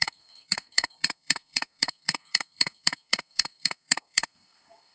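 Computer mouse button clicked rapidly and repeatedly on a scrollbar arrow: about sixteen sharp clicks, roughly four a second, stopping after about four seconds.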